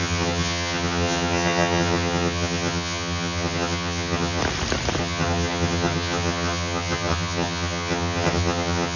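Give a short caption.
Heavy rain falling steadily on paved paths, puddles, grass and leaves, a dense even hiss with scattered close drop hits.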